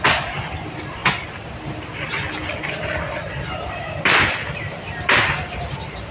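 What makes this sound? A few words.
machete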